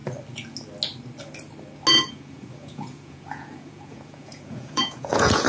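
Mostly quiet, with faint clicks of a plastic fork in a ceramic bowl of noodles and one clear, ringing clink of the fork against the bowl about two seconds in. Near the end a packet starts crinkling.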